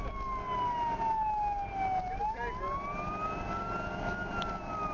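Fire engine siren wailing in a slow rise and fall, heard from the truck's cab over the engine and road noise: falling for about two seconds, rising again until past four seconds, then starting to fall once more.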